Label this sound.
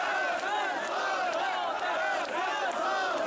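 crowd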